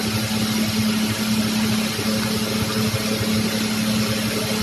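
A steady low machine hum with one constant pitch and a faint even hiss behind it.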